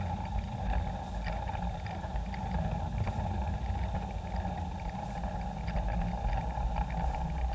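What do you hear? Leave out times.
Model train running along its track, heard from a camera riding on it: a steady electric-motor whine over a low rumble from the wheels, with frequent small clicks as they run over the rails.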